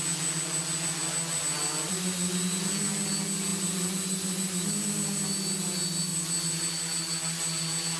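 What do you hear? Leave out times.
Quadcopter's motors and propellers buzzing steadily as it flies, the pitch shifting up and down a few times as the motor speeds change.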